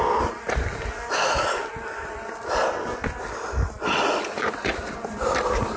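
A man's heavy breathing close to the microphone, about five loud breaths roughly a second and a half apart: he is winded from a steep uphill hike.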